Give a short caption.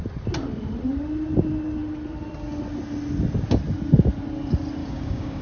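Class 158 diesel multiple unit pulling away from the station under power.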